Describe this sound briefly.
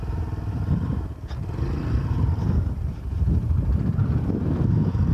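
Motorcycle engine running under load, its revs rising and falling again and again over rough ground.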